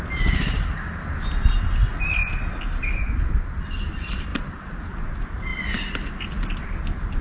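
Blue jays giving short calls several times, mixed with scattered sharp clicks and low thumps.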